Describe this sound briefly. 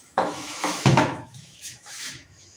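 Hand sweeping and rubbing flour across a kitchen countertop: about four rough swishing strokes.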